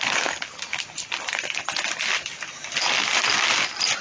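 Clear plastic bag crinkling as it is handled, in a few uneven rustling bursts.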